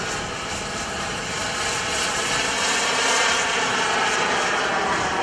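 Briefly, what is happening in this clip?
Two radio-controlled model jets' turbine engines whining as the jets fly overhead.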